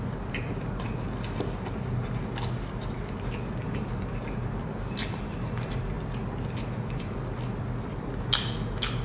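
A person chewing a mouthful of a fish fillet sandwich in a soft bun, with faint scattered wet mouth clicks. A steady low hum runs underneath.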